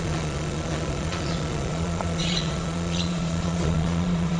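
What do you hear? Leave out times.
Steady electric hum of a BYD electric garbage truck's hydraulic pump motor running.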